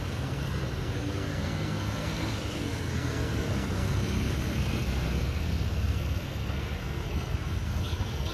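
Busy road traffic: boda-boda motorcycle taxis, cars and minibuses passing close by, a steady engine rumble that grows a little louder midway.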